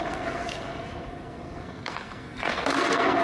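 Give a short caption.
Hockey pucks cracking off sticks and the boards in an empty ice arena.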